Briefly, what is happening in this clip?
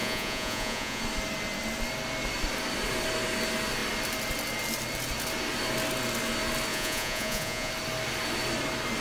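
Gray Shark vacuum running steadily while picking up a scattered mess-test mix, with a steady whine and an uneven crackle of debris.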